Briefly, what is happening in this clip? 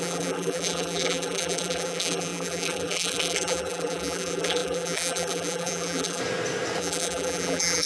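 A metal teaspoon clinking against a glass mug while stirring honey.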